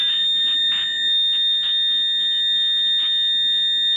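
A 1970 Audition AM transistor pocket radio's speaker gives a loud, steady high-pitched whistle while the radio is powered up with its open AVC filter capacitor bridged by a test capacitor.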